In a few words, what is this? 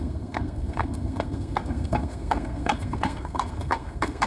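horse hooves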